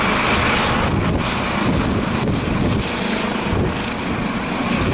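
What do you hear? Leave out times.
Eurocopter EC135 P2+ helicopter's rotor and twin turbines running loudly as it powers up on the helipad and lifts off.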